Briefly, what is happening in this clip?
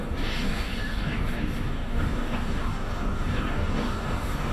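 Passenger train's coach wheels running over the rails, heard from an open coach door, with a steady rumble.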